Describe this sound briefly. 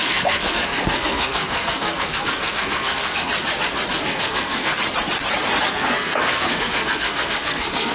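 Fingertips kneading and rubbing a person's scalp through the hair in a scalp massage, making a fast, even, scratchy rustle with a few louder taps.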